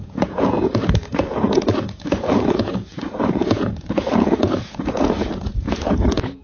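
Thick white liquid poured from a bowl into a metal pot while a long spoon stirs it: a run of irregular sloshing and scraping strokes that stops abruptly near the end.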